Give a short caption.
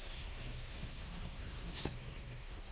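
Insects droning steadily at a high pitch, with a few faint clicks.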